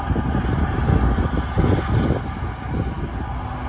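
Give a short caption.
Rail grinder train grinding the rails: a steady rasping noise with a faint whine, heard as the train works along the track.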